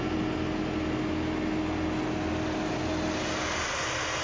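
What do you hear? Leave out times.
Kubota SVL95 compact track loader's diesel engine running steadily under load, driving a Skid Pro 84-inch snow blower that is throwing snow, with a steady droning tone.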